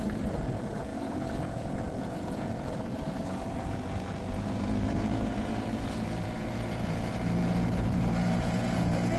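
Small two-stroke 2 hp outboard motor running steadily, growing louder in the second half.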